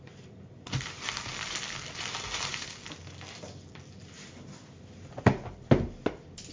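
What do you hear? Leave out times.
Hands opening a trading-card hobby box and pulling out its foil packs.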